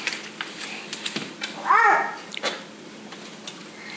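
A toddler's short babbled vocal sound, a single rising-and-falling syllable about two seconds in, with a few faint taps between.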